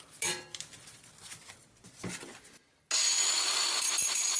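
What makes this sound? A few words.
angle grinder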